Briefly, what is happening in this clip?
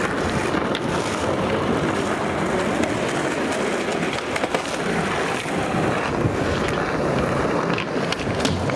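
Skateboard wheels rolling over rough asphalt, a steady grinding rumble, broken several times by sharp wooden clacks of the board being popped and landing.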